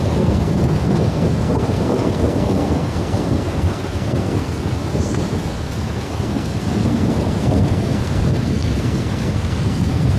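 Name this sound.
rumble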